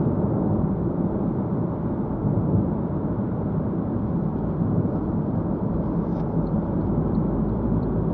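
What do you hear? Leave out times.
Steady road and engine noise inside a car cabin at motorway speed, an even rumble with tyre hiss.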